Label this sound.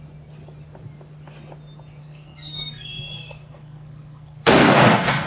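shotgun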